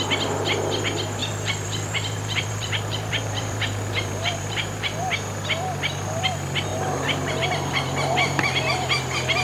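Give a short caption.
Several wild birds calling and singing together: a fast, continuous run of high chirps.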